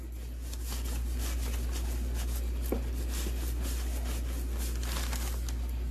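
Cotton rag rubbing over a hand-carved wooden box in repeated strokes, with cloth rustling, wiping off excess oily Restor-A-Finish; a steady low hum runs underneath.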